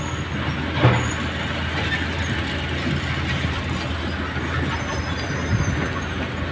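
Komatsu hydraulic excavator's diesel engine running steadily, a low drone, with a short knock about a second in.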